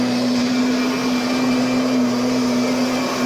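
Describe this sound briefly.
Vacuum cleaner running continuously as its floor head is pushed over carpet: a loud, steady motor hum over a rush of airflow, its pitch wavering slightly with the strokes.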